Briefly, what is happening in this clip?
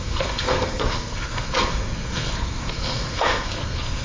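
Scattered small plastic clicks and taps.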